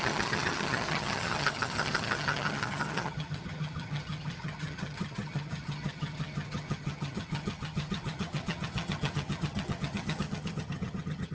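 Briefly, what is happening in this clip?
Old tractor engines running as the tractors drive past, their fast, even firing beat heard close.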